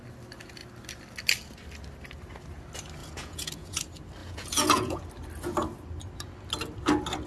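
Metal clinking and rattling as the wire basket of an ultrasonic parts cleaner and the carburetor parts are handled: a run of sharp clicks and clatters, busiest about four and a half seconds in and again near the end, over a steady low hum.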